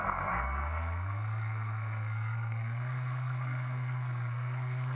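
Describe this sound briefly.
Propeller engine of a small aircraft droning in flight.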